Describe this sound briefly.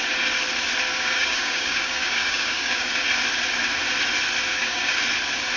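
Steady mechanical whir and hiss of a film projector running, with a few faint steady tones in it and no change throughout.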